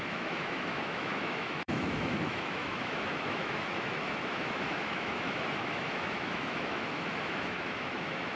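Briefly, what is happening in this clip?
Giant waterfall pouring over a cliff: a steady, dense rush of falling water.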